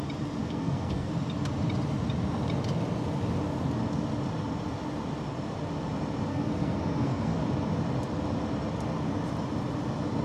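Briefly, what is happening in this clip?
Car interior noise while driving: a steady engine and tyre rumble heard from inside the cabin.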